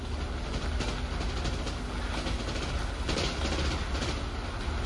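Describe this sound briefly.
Cabin ride noise of an Alexander Dennis Enviro400 double-decker bus under way: a steady low engine and road rumble with a faint steady whine, broken by knocks and rattles from the body as it runs over the road.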